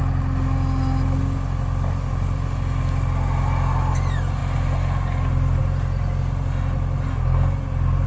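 JCB 3DX backhoe loader's four-cylinder diesel engine running steadily under load while the backhoe arm digs and swings a bucket of soil.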